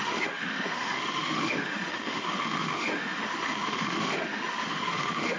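A FIRST Robotics robot's frisbee shooter. Its wheel motors finish spinning up with a rising whine and then hold a steady whine. It fires five frisbees, about one every second and a quarter, and each shot is a sharp clack with a short dip in the whine's pitch.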